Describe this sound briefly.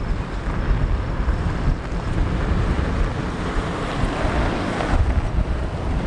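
Wind buffeting the microphone with a low, uneven rumble, over a Nissan Titan pickup rolling slowly along a gravel road.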